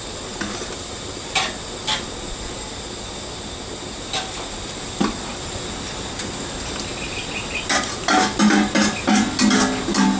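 Metal spoon scraping and knocking against a stainless steel pot as thick fish-and-curry-paste mixture is scooped out: a few scattered clinks at first, then a quick run of loud ringing clinks for the last few seconds.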